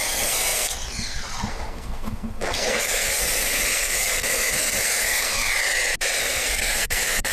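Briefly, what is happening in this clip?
Ryobi 1600 PSI electric pressure washer running, with a foam cannon fitted with a 1.1 mm orifice hissing as it sprays snow foam: a steady motor whine under the spray hiss.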